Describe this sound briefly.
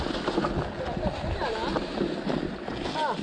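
Mountain bike riding over a gravel and dirt trail: tyres rolling over loose stones, the bike rattling, and wind buffeting the microphone.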